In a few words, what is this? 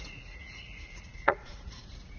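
knocking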